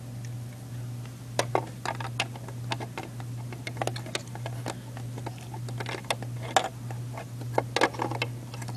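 Irregular small plastic clicks and taps of Lego pieces being handled, starting about a second in, over a steady low hum.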